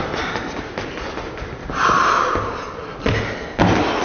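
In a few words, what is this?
footsteps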